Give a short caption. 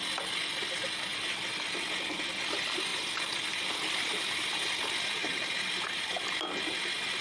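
Kitchen prep clatter: stainless steel containers and utensils knocking and clinking, with liquid poured into a steel blender jar. A steady hiss runs through the later part.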